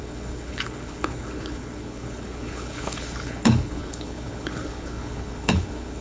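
Chopsticks lifting and stirring ramen noodles in broth in a glass bowl: small wet squelches and clicks, with two louder knocks about three and a half and five and a half seconds in.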